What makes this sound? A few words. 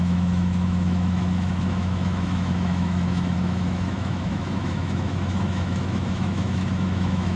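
combine harvester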